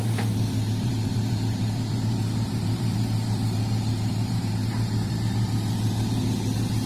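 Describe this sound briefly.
Hitachi hydraulic excavator's diesel engine running steadily under load as the machine digs, with a few short sharp knocks.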